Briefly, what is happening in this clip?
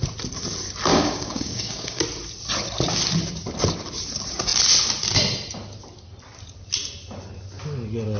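Plastic shrink wrap being torn and crinkled off a cardboard engine carton, and the carton opened, in irregular bursts of rustling and tearing.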